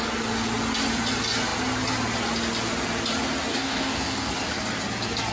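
Semi truck's diesel engine running hard and steadily under heavy load as it drags a weight-transfer sled down the pull track.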